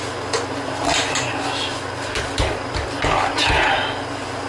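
Hands working a cold ground-meat meatball mixture in a mixing bowl: irregular squishes, clicks and a few dull knocks against the bowl, the heaviest about a second in and again past the three-second mark.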